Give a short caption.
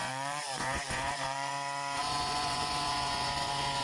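Two-stroke chainsaw at full throttle ripping lengthwise through a log.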